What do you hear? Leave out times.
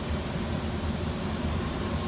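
Scania N94UB single-decker bus under way, its rear-mounted diesel engine running with a steady low drone.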